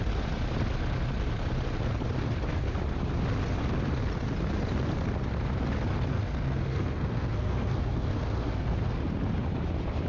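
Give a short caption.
Go-kart engine running hard at racing speed, heard onboard and mixed with wind noise on the microphone, loud and steady throughout.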